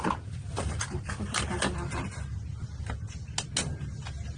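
A scattered series of sharp clicks and taps from a plastic bottle and a small cup being handled, over a steady low rumble.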